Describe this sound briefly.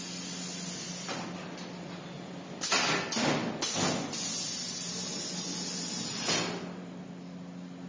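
Pneumatic cylinders on a steel fixture actuating, with compressed air exhausting from their valves in sudden loud hisses.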